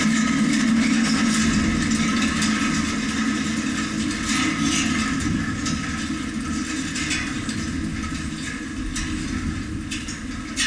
Lithuania, Vilnius, metallic ring-fence
metallic fence with contact microphones